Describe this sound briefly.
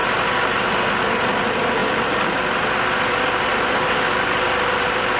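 Tractor-driven Tajfun firewood processor running steadily, engine and drive holding one steady hum, with a few faint knocks of wood.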